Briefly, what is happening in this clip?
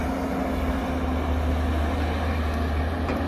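Heavy diesel engine of an excavator working as it loads a dump truck, a deep rumble whose engine note steps up and down several times as the machine works under load.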